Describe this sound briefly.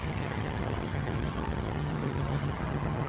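A 7.5-inch gauge ride-on live steam train running along its track: a steady rushing, rolling noise of the wheels on the rails.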